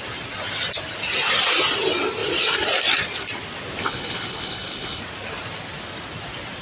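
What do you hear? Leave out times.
Steady high-pitched drone of forest insects, with a few faint short high notes over it. Occasional soft knocks and rustles break in.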